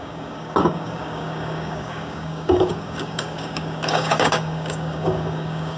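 A tin can and a plastic bottle handled and set down on a workbench: a sharp knock about half a second in, another around two and a half seconds in, and a short run of clicks and rattles a little past the middle, over a faint steady hum.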